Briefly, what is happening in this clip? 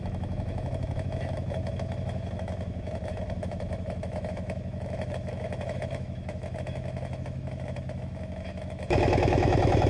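Agria 8900 articulated tractor's Lombardini diesel engine running steadily under load while pulling a disc harrow.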